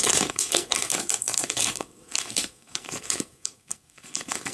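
A plastic blind-bag packet crinkling as it is torn open by hand: a dense crackle for about two seconds, then scattered crinkles with short pauses.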